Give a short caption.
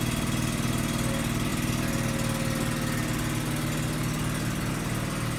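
John Deere 445 lawn tractor's liquid-cooled Kawasaki V-twin engine running steadily at a fast idle, just after its first start-up following reassembly.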